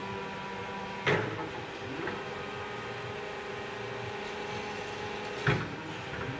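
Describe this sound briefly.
Electric forklift's hydraulic pump motor humming steadily while the mast is worked in place, its pitch shifting as functions change.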